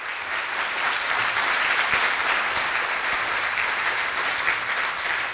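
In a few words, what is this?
applause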